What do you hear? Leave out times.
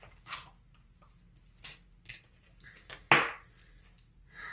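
Tarot cards being shuffled and handled by hand: a run of quick papery flicks and rustles.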